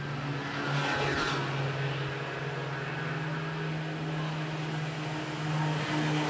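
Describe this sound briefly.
A steady motor hum.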